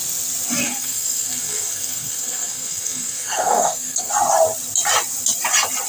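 Onion-tomato masala with ground spices and a splash of water sizzling steadily in a kadai. From about three and a half seconds in, a spatula scrapes and stirs through it, with a few sharp taps of the spatula against the pan.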